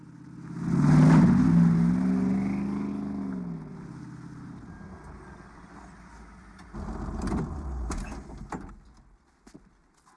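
Pickup truck engine driving by, loudest about a second in, then falling in pitch and fading. Near the end a lower engine rumble with a few sharp clicks as a truck pulls up.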